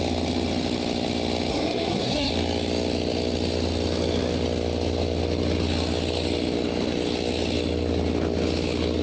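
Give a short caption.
Stihl MS 290 Farm Boss two-stroke chainsaw held at high revs while cutting a dead pine log, a loud, steady engine note.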